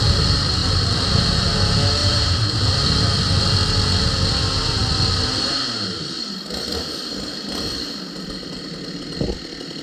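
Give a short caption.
Stihl two-stroke chainsaw idling.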